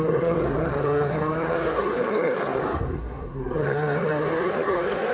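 Cammed Ford Shelby GT500's supercharged V8 accelerating, heard from inside the cabin. The engine note climbs in pitch, drops back briefly about two and a half seconds in at an upshift, then climbs again.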